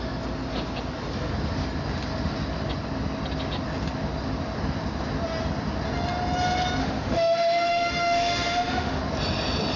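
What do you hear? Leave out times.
Slow-moving train led by a GE ES44AC diesel locomotive rolling past at walking pace: a low rumble of wheels and engine that grows louder as it nears.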